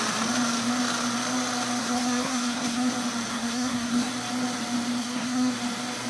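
High-powered countertop blender running at a steady high speed, blending a thick fruit drink with ice: a loud, even whir with a steady hum.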